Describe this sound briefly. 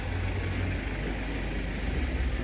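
Engines of parked fire engines and emergency vehicles idling.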